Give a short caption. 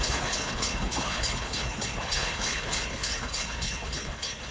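Passenger coaches rolling past on steel rails, wheels clicking over the rail joints in a quick, even rhythm.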